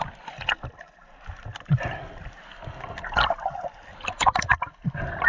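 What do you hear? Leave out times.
Underwater sound through a camera housing in the sea: bubbles and churning water with many irregular clicks and knocks.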